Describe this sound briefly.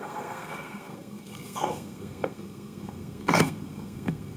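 Light clicks and rubs of a 3D-printed plastic scraper and holder being handled and fitted together.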